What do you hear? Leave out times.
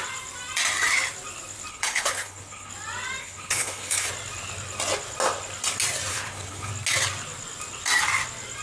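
Metal spatula stir-frying beef in a stainless-steel wok.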